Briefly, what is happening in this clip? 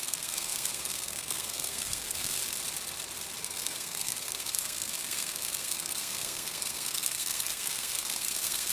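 Heavy rain drumming on a car's windshield and roof, heard from inside the cabin, over a steady low rumble of tyres on the wet road.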